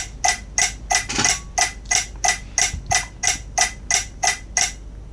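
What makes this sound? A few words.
ticking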